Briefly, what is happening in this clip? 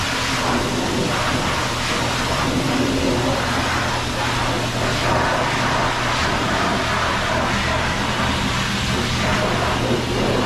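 High-velocity pet dryer blowing air steadily through its hose onto a toy poodle puppy's wet coat.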